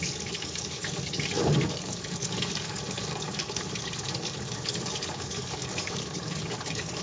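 Coolant draining from a 1963 Studebaker Avanti's cooling system: a steady stream of very thin green antifreeze pouring and splashing. There is one brief louder bump about one and a half seconds in.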